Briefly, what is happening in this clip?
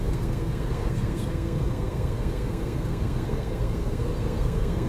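Stationary MBTA subway car at a platform, heard from inside, with a steady low hum from its onboard equipment.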